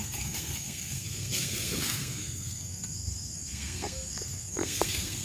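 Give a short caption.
A steady high-pitched insect drone, with low croaking calls of white herons (egrets) at their roost.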